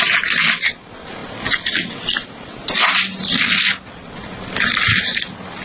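Newspaper and fresh ivy leaves rustling and crinkling in several short bursts as they are handled on a table, the loudest about three seconds in.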